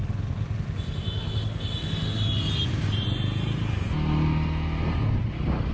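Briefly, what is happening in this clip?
Motorcycle engine running under way in city traffic, heard from an action camera on the bike with wind rushing over the microphone.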